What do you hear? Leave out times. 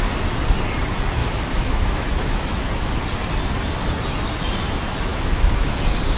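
Wind over an open grain field: a steady rushing noise with a gusty low rumble.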